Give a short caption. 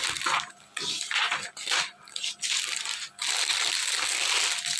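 Unstitched suit fabric being unfolded and spread out by hand, rustling and crinkling in irregular bursts with short pauses between them.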